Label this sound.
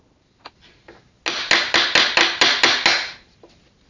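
hammer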